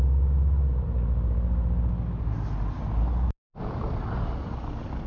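A Subaru Impreza wagon's flat-four engine running with a loud, deep note as the car pulls away, easing off slightly. It cuts off abruptly after about three and a half seconds, giving way to quieter street noise.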